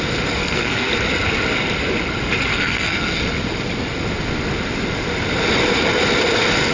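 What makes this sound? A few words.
waves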